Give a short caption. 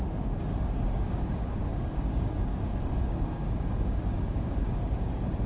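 Steady jet engine and airflow noise inside the cabin of an Airbus A320 in flight, heard from a window seat beside the wing-mounted engine, with a faint steady hum under it.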